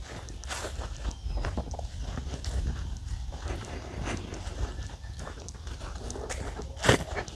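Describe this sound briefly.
Footsteps walking at an irregular pace over grass and bare dirt, heard as scattered soft crunches and scuffs over a steady low rumble.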